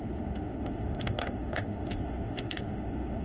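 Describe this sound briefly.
Keychron low-profile optical blue switches being pushed into the hot-swap sockets of a Keychron K3 keyboard.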